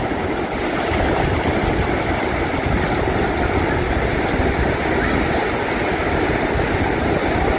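Surf on a sandy beach: small waves breaking and washing up over the flat sand, a steady rushing noise with a low rumble beneath it.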